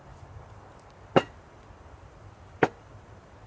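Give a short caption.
Three sharp knocks of metal food cans being set down on a wooden plank table.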